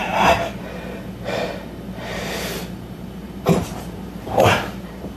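A man breathing hard while doing fast sit-ups, with a forceful exhalation on roughly every rep, about once a second. One short, sharp sound about two-thirds of the way through is the loudest moment.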